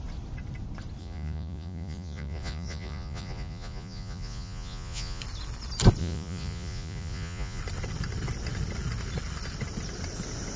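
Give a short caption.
Coleman Dual Fuel 533 pressurised camping stove burning with a steady hiss under a stainless stovetop coffee pot.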